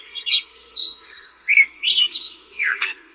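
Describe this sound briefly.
A chorus of songbirds chirping and singing continuously in quick, overlapping calls and trills.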